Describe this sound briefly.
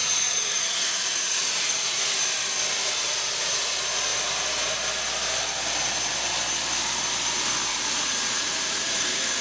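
De Havilland Canada DHC-2 Mk.III Turbo Beaver's Pratt & Whitney Canada PT6A turboprop running at taxi power: a steady high-pitched turbine whine over the propeller noise.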